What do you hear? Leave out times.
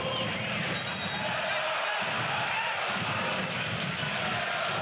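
Basketball being dribbled and bouncing on a hardwood court during live play, over continuous arena crowd noise with many voices shouting.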